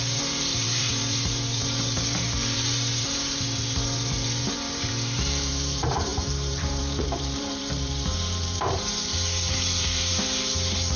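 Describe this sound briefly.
Oil sizzling in a frying pan on a gas burner.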